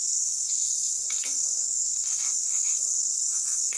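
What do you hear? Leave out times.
Steady, high-pitched chorus of forest insects.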